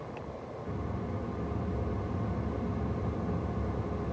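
Steady low vehicle rumble heard inside a car cabin, a little louder from about a second in.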